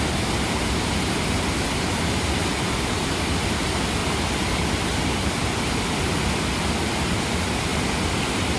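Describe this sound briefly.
Steady rush of a waterfall's falling water, an even noise with no breaks or changes.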